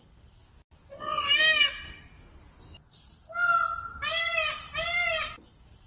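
Indian peacock calling: one loud, wailing call about half a second in, then three more in quick succession, each rising and falling in pitch.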